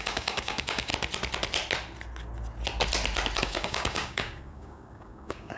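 A deck of tarot cards being shuffled by hand: a quick run of card clicks for about two seconds, a short pause, then another run of about a second and a half, after which the shuffling stops with only a couple of single clicks.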